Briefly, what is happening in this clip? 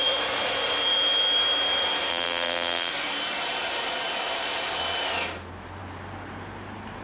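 Handheld electric air blower running steadily with a thin high whine while inflating an inflatable boat's tubes.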